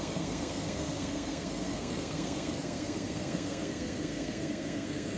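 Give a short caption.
Pilatus PC-12 NGX's Pratt & Whitney PT6E-67XP turboprop engine running steadily on the ground, a constant loud hum of turbine and propeller.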